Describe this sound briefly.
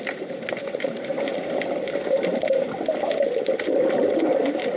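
Underwater ambience picked up by an action camera in its waterproof case.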